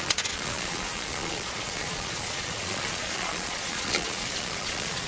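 Steady machine noise: a constant low motor hum under a loud, even hiss, starting abruptly and holding level throughout.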